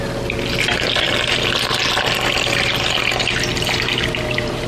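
Milk poured from a glass measuring cup into a mixing bowl of cake-batter ingredients: a steady splashing pour that starts about a second in and trails off near the end.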